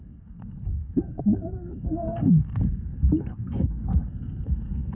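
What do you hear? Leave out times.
Muffled sound from a camera held underwater: a low, uneven churning rumble of moving water against the housing.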